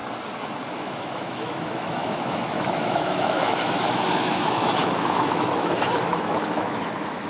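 A Mercedes-Benz open-top sightseeing minibus drives past close by on a stone-paved street. Its engine and tyre noise swell, are loudest around the middle, and fade near the end.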